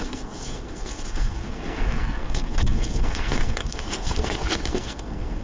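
Scattered clicks, taps and light scrapes of small hard objects being handled, starting about one and a half seconds in and loudest a little after.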